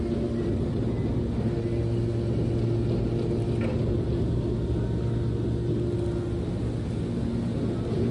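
Hydraulic scrap metal baler running with a steady low hum as its ejection cylinder pushes a compressed bale of metal shavings out of the chamber. A single short click comes about three and a half seconds in.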